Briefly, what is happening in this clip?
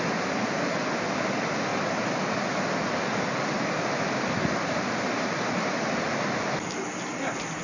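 Shallow river water rushing over flat rock ledges and small cascades.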